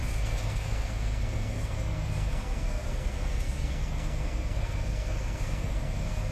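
Steady low rumble of a vehicle's engine and tyres as it drives along a gravel road.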